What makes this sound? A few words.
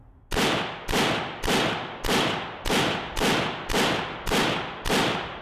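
rifle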